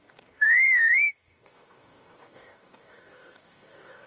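A person whistling once, loudly, to call a dog. The whistle is short and wavering, going up and down in pitch and lasting under a second, starting about half a second in.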